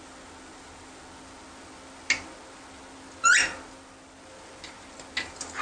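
Cockatiel calls: a brief chirp about two seconds in, then a louder, rising squawk about a second later. Near the end comes a short run of light clicks and rattles from the window-blind slats as a cockatiel clambers and swings on them.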